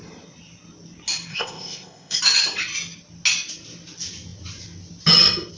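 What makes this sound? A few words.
ladle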